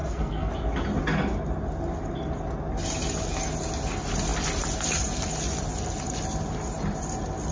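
Soft rustling and pattering of artificial Christmas tree branches as a kitten moves about inside the tree. A steady high hiss comes in suddenly about two and a half seconds in.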